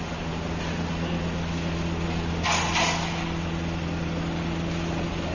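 Steady low electrical hum, with two short sliding scrapes close together about two and a half seconds in, most likely a carrom striker moved across the powdered board.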